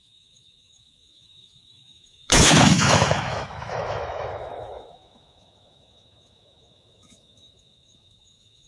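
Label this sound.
rifle shot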